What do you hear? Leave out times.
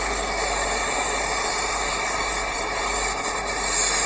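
Gas brazing torch flame hissing steadily while it heats a copper pipe joint for brazing with copper-phosphorus filler.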